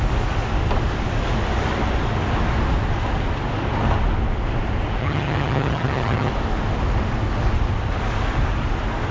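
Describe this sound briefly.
Car driving on wet roads in the rain.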